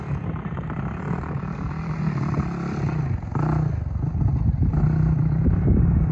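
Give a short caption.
Yamaha YFZ450's single-cylinder four-stroke engine idling steadily.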